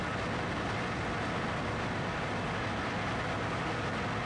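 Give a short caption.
British Rail Class 55 Deltic diesel locomotive standing and running its twin Napier Deltic two-stroke engines at a steady idle, a loud, even drone with constant tones in it.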